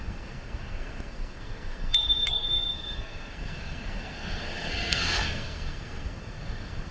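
A bicycle bell rung twice in quick succession, a bright ding-ding that rings on for about a second, over the low rumble of wind and tyres on the move. A brief rushing swell follows a few seconds later.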